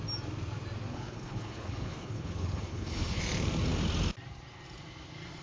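Ride noise from a moving motorcycle: a low engine and road rumble mixed with wind buffeting on the microphone, growing louder, then cut off abruptly about four seconds in. After the cut comes quieter, steady street ambience.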